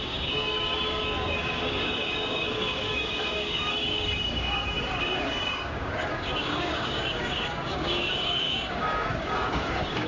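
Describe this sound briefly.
Vehicle horns sounding in long held blasts over street traffic.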